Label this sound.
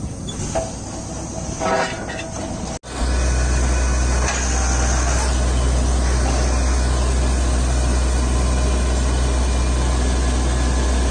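drilling rig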